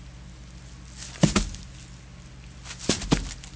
Foley recording of impacts on grass and/or leaves.